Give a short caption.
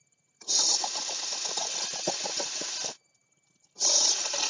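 Electric angle grinder fitted with a chainsaw bar-and-chain attachment cutting into a log, heard as four bursts of steady hissing noise, each starting and stopping abruptly with silence between.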